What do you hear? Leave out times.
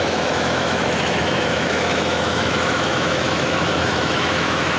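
Tractor-driven thresher running steadily while threshing canola (mustard).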